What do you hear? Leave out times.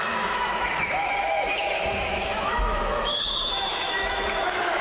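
Indoor handball game sounds echoing in a large gym: the handball bouncing on the court, sports shoes squeaking on the floor, and players' voices.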